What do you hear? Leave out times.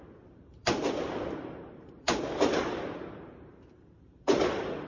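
Glock 43x 9mm pistol fired shot after shot in an indoor range, each shot ringing off in a long echo.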